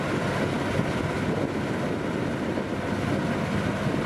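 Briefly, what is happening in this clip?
LiuGong B230 crawler bulldozer's diesel engine working under load as the machine pushes soil, with the steady clatter of its steel tracks.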